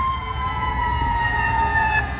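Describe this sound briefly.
Sirens of several fire department vehicles wailing at once, their overlapping tones rising and falling, over a steady low rumble.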